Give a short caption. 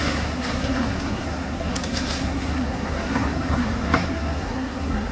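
Volvo demolition excavator's diesel engine and hydraulics running steadily, with a few sharp knocks and cracks from the crusher working concrete rubble.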